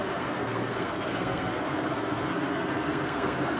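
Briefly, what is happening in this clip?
Multi-spindle wire-winding machine of a gabion (hexagonal wire mesh) production line running with a steady mechanical whirr that grows slightly louder.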